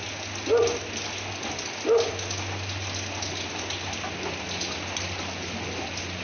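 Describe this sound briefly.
Steady rain falling on the leaves of a fig tree and garden hedges.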